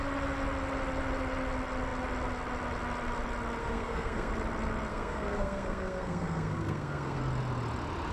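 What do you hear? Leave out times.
Lyric Graffiti electric bike's motor whining while riding.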